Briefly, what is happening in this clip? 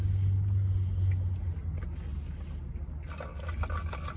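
Steady low rumble inside a car cabin.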